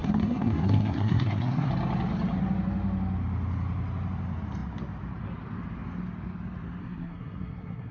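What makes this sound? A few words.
car engine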